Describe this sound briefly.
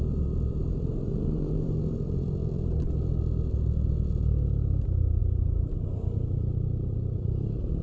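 Yamaha Aerox 155 scooter's liquid-cooled single-cylinder 155 cc four-stroke engine running under way, its pitch rising and falling as the throttle is opened and eased off several times.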